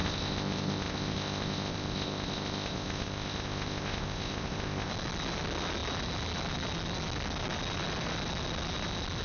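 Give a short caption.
Quanum Nova Pro (Cheerson CX-20) quadcopter's brushless motors and propellers running steadily, heard loud through the onboard camera, a low hum with a thin steady high whine over a constant rushing noise.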